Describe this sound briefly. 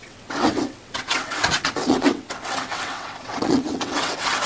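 Toilet brush scrubbing the inside of a porcelain toilet bowl in sudsy water: a steady, scratchy rub of bristles on the bowl.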